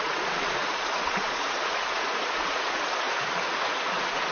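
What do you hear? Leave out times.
Shallow river water running over rocks in a riffle, a steady rushing flow.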